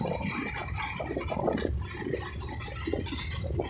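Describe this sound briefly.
Wind buffeting the microphone of a motorcycle moving through city traffic, over the low rumble of the engine and road, rising and falling unevenly.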